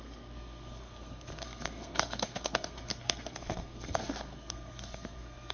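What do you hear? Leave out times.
Gloved hands handling and shuffling trading cards.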